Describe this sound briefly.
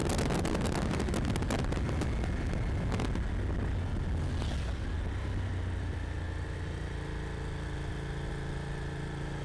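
Wind rushing over the microphone of a camera on a moving Moto Morini motorcycle, loud and steady.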